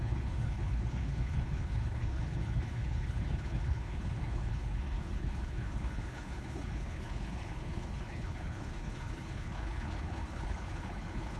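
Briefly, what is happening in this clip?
Engine and road noise heard from inside a moving car's cabin.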